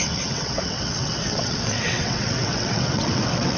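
Steady high insect drone of forest ambience, with a low engine rumble growing louder toward the end. A brief sharp high-pitched sound stands out just after the start.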